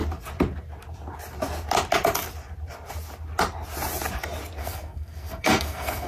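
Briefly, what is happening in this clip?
Advent-calendar packaging being handled and opened by hand: irregular rustling, taps and sharp clicks.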